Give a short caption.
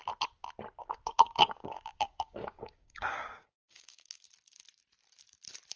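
Juice being drunk.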